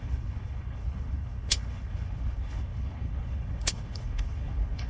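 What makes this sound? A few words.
scissors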